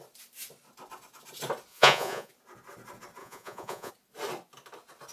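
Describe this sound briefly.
A scraper scratching leftover bits of a glued paper template off bandsawn wooden cutouts: irregular short scrapes, with a few sharper knocks of the wood pieces against the workbench.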